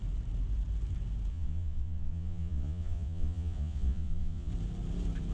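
Toyota 1UZ-FE VVTi V8 heard from inside the Mitsubishi Delica van's cabin while driving: a steady low rumble, with the engine note climbing in pitch over the last few seconds as it revs out to the rev limiter.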